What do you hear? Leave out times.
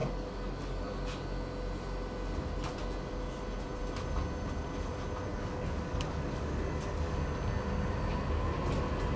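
Interior of a tram standing at a stop.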